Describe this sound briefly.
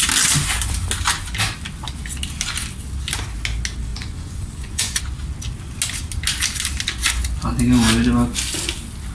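Plastic window tint film being worked onto car window glass.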